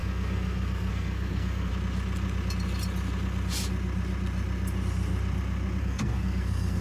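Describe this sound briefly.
An engine idling steadily, a low even hum.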